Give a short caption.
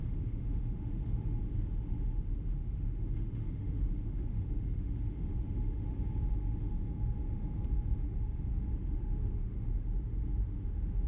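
Boeing 787 Dreamliner engines heard from inside the cabin, spooling up for the takeoff roll.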